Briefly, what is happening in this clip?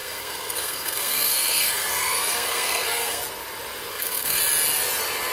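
Continuous rasping of abrasive work on metal, such as grinding or filing a truck chassis part.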